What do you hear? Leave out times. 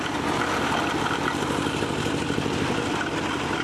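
An engine running steadily with a fast, even pulse.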